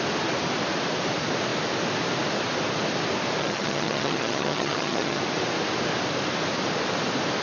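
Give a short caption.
Waterfall cascading down a rock cliff into white-water rapids: a steady, even rush of falling and churning water that does not change.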